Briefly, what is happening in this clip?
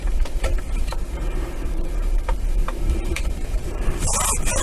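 Scattered small clicks and knocks as a radio case is handled and tilted.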